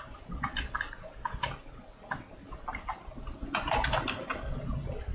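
Computer keyboard typing: faint, irregular key clicks, a little denser about four seconds in.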